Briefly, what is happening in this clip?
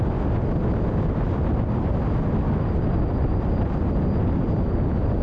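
Steady rush of wind and road noise while riding an electric motorcycle.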